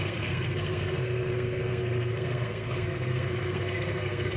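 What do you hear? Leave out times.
Small river boat's motor running steadily as the boat moves along.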